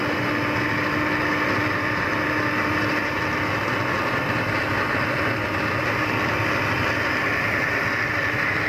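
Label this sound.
blender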